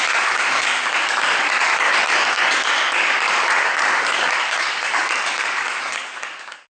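A small group of people applauding, with dense hand claps, fading out near the end and then stopping.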